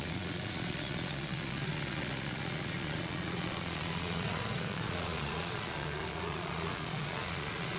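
Husqvarna lawn tractor's engine running at a steady pitch while driving with the mower deck cutting grass.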